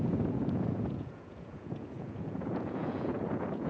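Wind buffeting an outdoor microphone: a steady low noise that dips for a moment about one and a half seconds in, then builds again.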